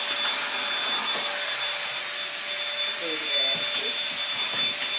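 Vacuum cleaner running steadily, a constant motor whine over a rushing noise, with a voice briefly heard about three seconds in.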